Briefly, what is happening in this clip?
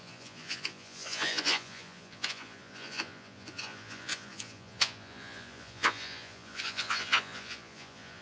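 Scattered metallic clicks and clinks with two short rattles from a motorcycle drive chain and its parts being handled and fitted by hand.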